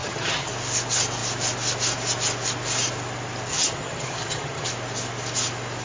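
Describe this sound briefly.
Permanent magnets of a magnetic crack detector clacking and scraping against a Ford Model A cast-iron engine block as they are moved and set in a new spot.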